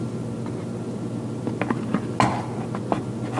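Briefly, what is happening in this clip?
Irregular plastic clicks, taps and knocks as the recoil starter housing of a Stihl FS 56 RC trimmer is handled, seated onto the engine and screwed down.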